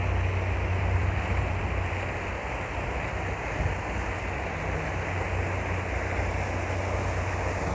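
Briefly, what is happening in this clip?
Many vertical jets of a plaza fountain splashing steadily into a shallow pool, making a constant rushing of falling water.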